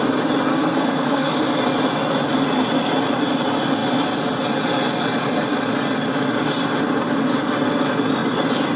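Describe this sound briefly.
Double-stack intermodal container cars rolling past on the rails: a steady, continuous noise of steel wheels on track.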